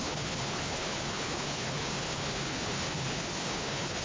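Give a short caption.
Waterfall pouring into a pool, heard from close behind the falling water under a rock overhang: a steady, unbroken rush.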